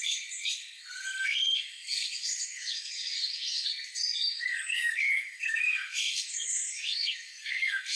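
Several songbirds singing together: a busy chorus of overlapping chirps, short trills and whistles, all high-pitched with no low sound under them.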